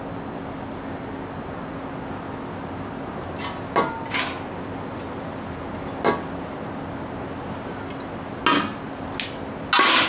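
Sharp knocks and clinks of the Weber Jumbo Joe grill's porcelain-enamelled steel lid and parts being handled during assembly. There are about five knocks, the loudest about four seconds in and near the end, one with a short metallic ring.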